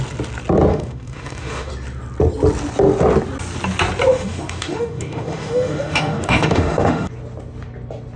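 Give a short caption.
A plastic shower chair being unwrapped and handled: bubble wrap rustling and crinkling, with a string of sharp clattering knocks as its hard plastic parts and packing pieces are lifted and set down on a countertop.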